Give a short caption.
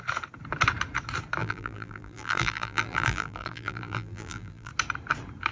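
Small metal and plastic parts being handled: a brushless motor in its mount being fitted into a plastic 1/10 RC car chassis, with irregular light clicks, taps and scrapes.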